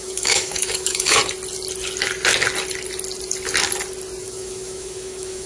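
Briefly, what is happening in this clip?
Tea poured from a porcelain teapot over ice cubes in a glass, the ice cracking and clicking as the tea runs over it.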